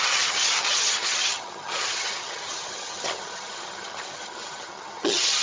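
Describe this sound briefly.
A white Scotch-Brite pad rubbing wax into lacquered wood, a hissing back-and-forth scrubbing in quick strokes, broken by a few short pauses.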